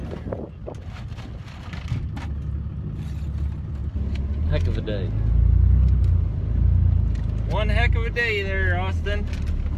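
Pickup truck running and driving, heard from inside the cab: a steady engine and road rumble that gets louder from about halfway through, with a short stretch of voice near the end.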